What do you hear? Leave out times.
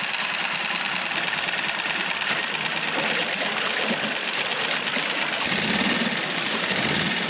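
Outboard motor running steadily with an even mechanical clatter.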